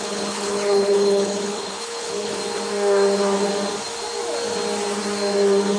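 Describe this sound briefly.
Eureka Maxima bagless upright vacuum cleaner running on a rug.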